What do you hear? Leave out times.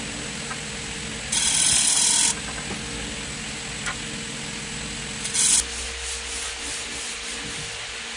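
Wood lathe running with a steady hum while a bowl of wood inlaid with forged steel scrollwork is hand-sanded as it spins.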